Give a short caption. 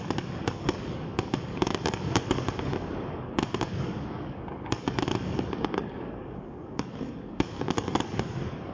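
Aerial fireworks shells bursting with bangs and crackling.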